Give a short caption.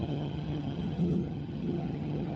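Berlin S-Bahn class 481 electric train running along the line, heard aboard: steady rolling noise with a thin whine slowly rising in pitch, and three short thumps from the track.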